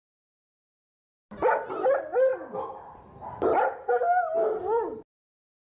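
A dog barking in two quick runs of barks, starting nearly one and a half seconds in, the second run about three and a half seconds in, then stopping abruptly.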